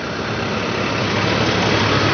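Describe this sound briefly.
A tractor engine running as the tractor drives closer, getting steadily louder.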